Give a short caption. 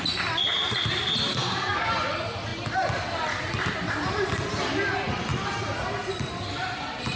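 Indoor basketball game: a basketball bouncing on the court amid indistinct shouts and chatter from players and spectators, echoing in a large gym.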